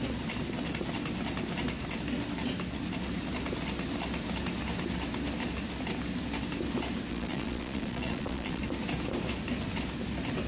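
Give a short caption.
Sewing machine running for free-hand embroidery, the needle stitching in a rapid, even run of clicks.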